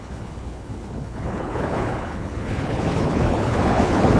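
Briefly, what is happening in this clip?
Sea waves breaking on a beach. The surf rises and falls in slow surges.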